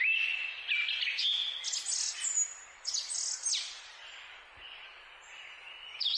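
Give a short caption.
Birds chirping and calling over a steady hiss.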